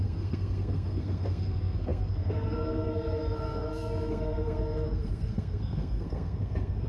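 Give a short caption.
Passenger train running along the track, heard from the coach side, with a steady low rumble of wheels on rail. The locomotive horn sounds three long blasts.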